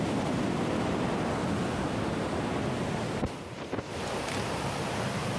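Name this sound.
creek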